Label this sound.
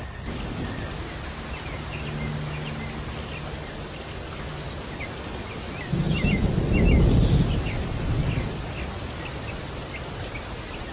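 rain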